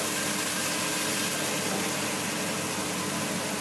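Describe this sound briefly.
Water hitting hot oil and fried onions in a pot: loud sizzling and hissing that slowly dies down as the water boils off. A wooden spoon stirs the onions.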